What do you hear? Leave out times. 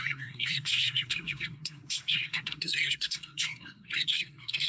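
Male budgerigar warbling.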